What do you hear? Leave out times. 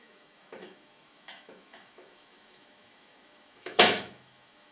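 Screwdriver working the screws that hold a DVD optical drive in a steel desktop PC case: small scattered clicks of tool and screw against the metal chassis.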